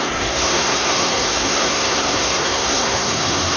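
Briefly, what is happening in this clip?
ÖBB class 298 narrow-gauge steam locomotive letting off steam in a steady, loud hiss.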